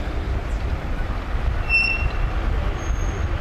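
Low, steady rumble of a slow-moving car convoy's engines and road traffic. About two seconds in, a short high-pitched tone sounds for about half a second.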